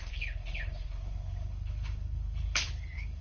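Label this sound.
bird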